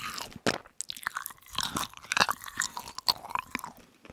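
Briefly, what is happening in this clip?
Close-miked chewing of a gummy berry jelly studded with small sugar beads: sticky chewing broken by many small crunches and clicks.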